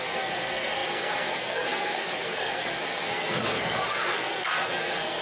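A steady mechanical hum runs throughout, with a dull knock about three and a half seconds in and a sharp clatter of kitchenware about four and a half seconds in.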